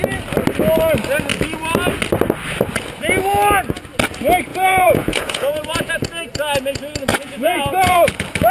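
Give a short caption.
Paintball markers firing in rapid strings of sharp pops, several players shooting at once and nearly without a break, with voices shouting in between.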